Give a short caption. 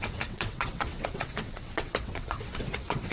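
Coturnix quail pecking rapidly at grain weevils and feed in a shallow plastic tray.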